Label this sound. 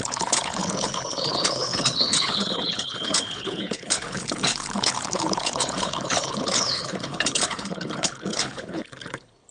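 water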